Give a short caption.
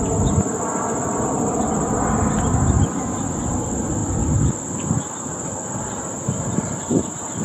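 A steady high-pitched insect trill runs throughout.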